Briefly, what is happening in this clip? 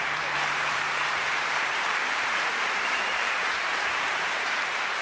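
Concert audience applauding steadily.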